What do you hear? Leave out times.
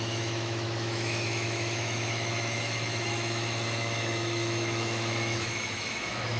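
Hydraulic power pack of a TCM-MC160 scrap metal baler running: a steady motor hum under a pump whine whose pitch and strength shift several times as the rams compress and push out a bale of scrap cans.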